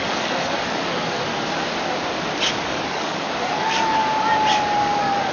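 A fast whitewater river rushing in a steady, loud roar of water. A thin, steady high tone sounds for about two seconds near the end, along with a few sharp clicks.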